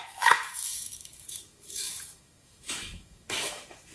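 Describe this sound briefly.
Hands handling plastic and glass containers and slime ingredients: an irregular clatter of clicks and knocks with crinkly rustling in between.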